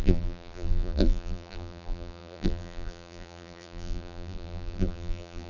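Pen stylus tapping and stroking on a Wacom Cintiq pen display's screen: irregular light clicks and taps, the sharper ones in the first three seconds, over a faint low hum.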